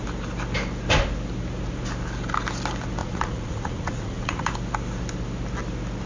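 A cardboard LCD video card handled and opened by hand: one rustling sweep of the cover about a second in, then several light clicks and taps of fingers on the card, over a steady low hum.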